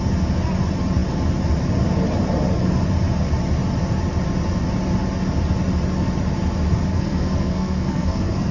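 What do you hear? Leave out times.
Steady cabin drone of an Embraer EMB145 regional jet's rear-mounted turbofan engines, heard from inside the cabin, with a constant low hum underneath.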